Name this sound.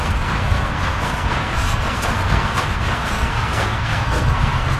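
footsteps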